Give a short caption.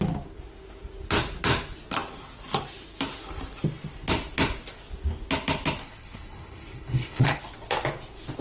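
Irregular sharp knocks and taps of kitchen containers and utensils being handled on a tabletop, about a dozen.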